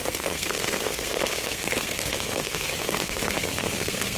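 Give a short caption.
Steady rain falling, a dense even hiss of countless small drop hits that does not let up.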